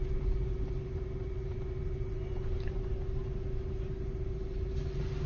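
Cabin noise of a Cruise driverless electric car on the move: steady road and tyre rumble with a constant hum.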